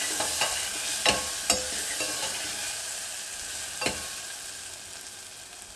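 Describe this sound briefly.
Metal spoon stirring cashews and dried red chillies frying in ghee in a pressure cooker pot: a sizzle that grows fainter.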